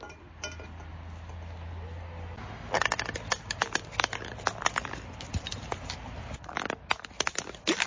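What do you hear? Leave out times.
Brittle objects being crushed: dense runs of sharp cracks and crunches.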